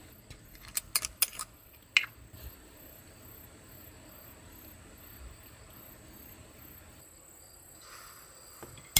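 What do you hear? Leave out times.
Small glass jars with metal screw caps clinking and knocking as they are lifted from and set back into a wooden box, with scattered knocks on the wooden counter, over a steady chirping of crickets.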